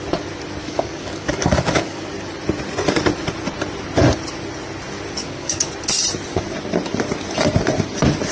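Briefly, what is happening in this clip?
Plastic strapping on a cardboard box cut with scissors and the box handled open: irregular snips, scrapes and knocks of cardboard.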